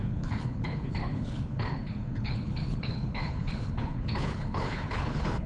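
Kitchen knife chopping on a cutting board in regular strokes, about three a second, some with a short metallic ring, over a steady low hum.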